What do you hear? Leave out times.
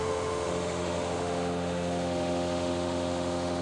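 Single-engine floatplane's piston engine and propeller, heard from inside the cabin. It runs steadily at low power.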